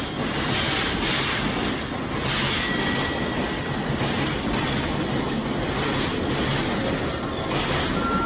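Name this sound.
bullet train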